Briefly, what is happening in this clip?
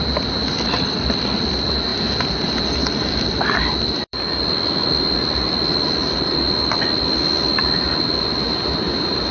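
Insects chirring in a steady, high-pitched drone, over a noisy background with occasional small clicks and knocks.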